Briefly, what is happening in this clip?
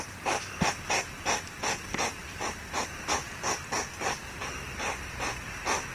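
European hedgehogs courting.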